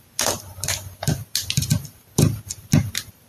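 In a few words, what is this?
crystal ornament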